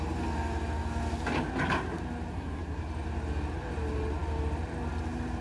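Caterpillar tracked excavator's diesel engine and hydraulics running steadily under load as the arm lowers the bucket into mud, with two short sharp knocks about one and a half seconds in.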